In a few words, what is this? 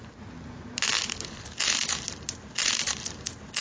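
slime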